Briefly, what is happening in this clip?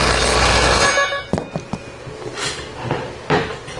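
Electric bells of a Wheelock KS-16301 telephone bell system ringing in the telephone ring cadence.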